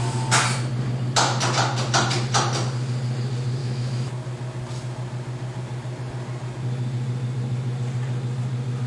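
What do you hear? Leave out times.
A vehicle passes on a city street.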